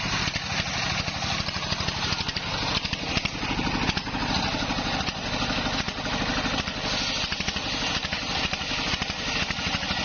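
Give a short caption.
Engine of a home-built, belt-driven circular sawmill running steadily at a constant speed while the saw blade cuts through waru logs.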